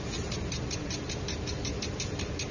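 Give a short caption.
Stick welding on a crack in a 7-ton forklift's tilt cylinder.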